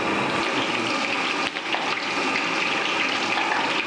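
Strands of besan (gram-flour) dough pressed from a namkeen extruder frying in a kadhai of hot oil. The oil sizzles and bubbles in a loud, steady hiss.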